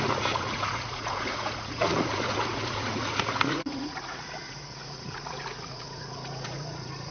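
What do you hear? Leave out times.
Water splashing and sloshing as people wade through a shallow pond dragging a fishing net.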